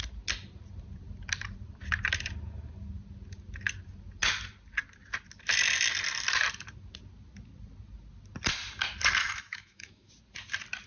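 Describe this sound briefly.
Small diecast metal toy cars clicking and clattering against each other as they are handled in a box.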